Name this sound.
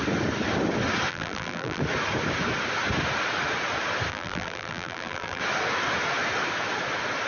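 rain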